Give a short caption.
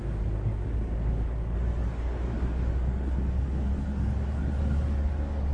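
A jeep's engine running steadily under way, with tyre and road noise, heard from inside the cabin as a low, even hum.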